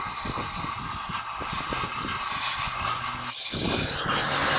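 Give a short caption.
Oxy-fuel torch flame hissing steadily as it heats the bore of a steel truck wheel hub.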